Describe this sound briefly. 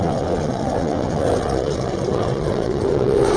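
A-10 Thunderbolt II's twin General Electric TF34 turbofan engines running with a steady jet hiss and whine.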